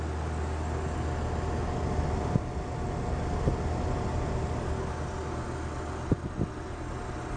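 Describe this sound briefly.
Refrigeration condensing unit of a Cavalier Coca-Cola cooler running, with its condenser fan spinning.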